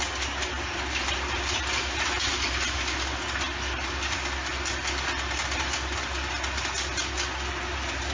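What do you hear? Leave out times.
Antonio Carraro TRX 9900 tractor running with its rotavator churning greenhouse soil: a steady engine drone under irregular sharp clicks and clatter from the tiller.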